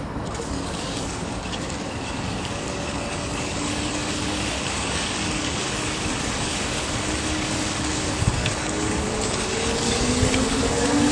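Raw pork belly slices sizzling on a hot griddle pan, the sizzle growing louder as the meat is laid down and spread.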